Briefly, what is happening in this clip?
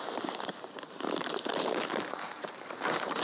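Plastic bait bags crinkling and rustling as a dry groundbait mix is tipped into a bucket, with many small irregular crackles in clusters.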